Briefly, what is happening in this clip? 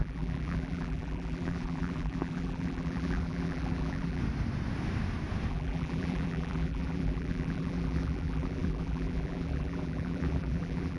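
Storm wind buffeting the microphone with a steady low rumble, over choppy sea waves washing onto a rubble shore.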